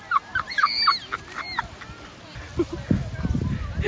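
A rapid run of about eight short, honk-like pitched calls in the first two seconds. From about two and a half seconds in, wind buffets the microphone with a low rumble.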